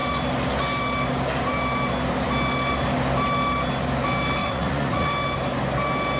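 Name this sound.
asphalt paver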